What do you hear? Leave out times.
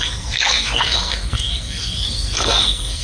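Hands splashing and sloshing in shallow muddy water while groping for carp in the mud, in irregular splashes.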